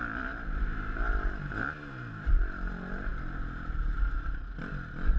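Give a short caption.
KTM 250 SX-F single-cylinder four-stroke motocross engine revving up and falling back again and again while riding a dirt track, heard through a rider-mounted GoPro with wind rumble and clatter from the bumps.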